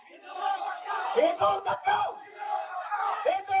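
A man shouting slogans through a microphone and loudspeaker, with a crowd shouting back, in loud bursts about one and a half seconds in and again near the end.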